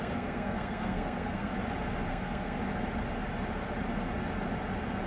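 Steady hum and air rush inside the cabin of a 2019 Lexus ES350 that is switched on and standing still, with no changes or clicks.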